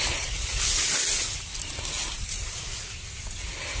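Low, uneven rumble of wind on the microphone, with a brief rustle of corn leaves about a second in.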